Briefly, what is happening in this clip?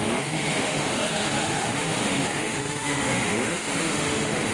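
Several two-stroke racing underbone motorcycles with racing exhausts revving at once, their engine pitch repeatedly rising and falling.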